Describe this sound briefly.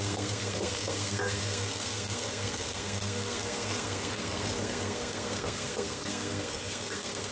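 Chopped onions and green chillies sizzling in ghee in an aluminium kadai, with a wooden spatula stirring and scraping against the pan now and then, over a steady low hum.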